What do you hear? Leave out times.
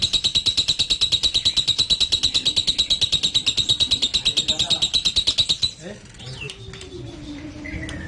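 Birds calling.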